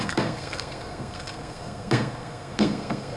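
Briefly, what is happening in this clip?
Metal ladle knocking against the jug of a blender while scooping out marinade.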